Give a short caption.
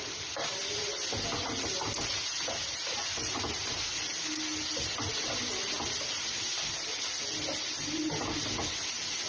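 Vegetables sizzling as they are stir-fried in a hot frying pan, with a spatula scraping and clicking against the pan.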